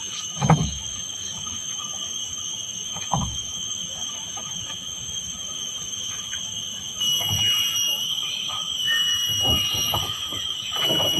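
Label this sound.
boat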